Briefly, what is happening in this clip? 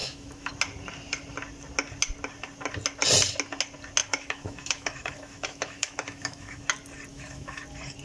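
Metal spoon stirring custard powder into milk in a glass mug, clinking and tapping against the glass in quick, irregular strokes.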